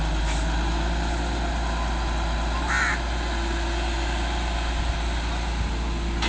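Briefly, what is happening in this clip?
Volvo EW145B wheeled excavator's diesel engine running steadily under hydraulic load as the arm digs and swings, its pitch shifting slightly with the work.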